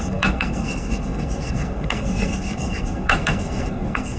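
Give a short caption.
Chalk writing on a chalkboard: a string of irregular, sharp taps and short scratches as the chalk strokes form letters and numbers.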